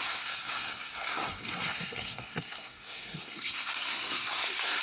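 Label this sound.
water splash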